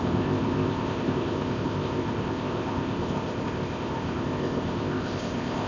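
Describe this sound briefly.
Interior noise of a Wright Gemini 2 double-decker bus on the move: steady engine drone and road rumble.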